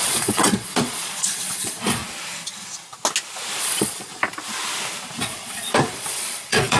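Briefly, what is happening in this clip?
Handling sounds as a compact white tabletop stove is unboxed and set up on a wooden table: scattered clicks and knocks of plastic and metal parts.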